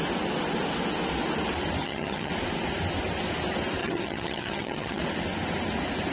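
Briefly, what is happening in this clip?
Shallow stream water running steadily over rocks, with a few brief louder sounds from hands working in the muddy water.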